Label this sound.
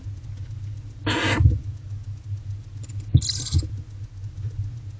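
barn owl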